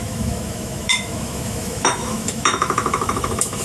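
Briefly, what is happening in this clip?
A spatula stir-frying cauliflower in a stainless steel wok: scattered clicks and knocks against the pan.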